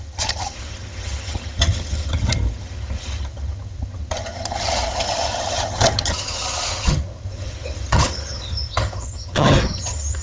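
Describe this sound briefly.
Small hard objects being handled: irregular clinks, knocks and clatter.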